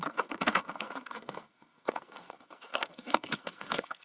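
Hot Wheels blister pack torn open by hand: a quick run of crackling, tearing and clicking from the cardboard card and plastic bubble, with a short pause about halfway.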